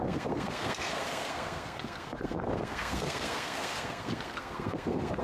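Wind buffeting the microphone in uneven gusts over the rush and splash of water along the bow of a sailing yacht under way.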